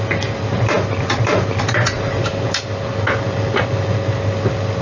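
Philips AG 1025 record changer's mechanism cycling as the tone arm is lifted and swung: a series of irregular light clicks and ticks over a faint steady motor hum. The repaired tone arm goes through the cycle without sticking.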